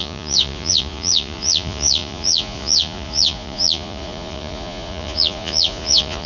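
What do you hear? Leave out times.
Chicks peeping.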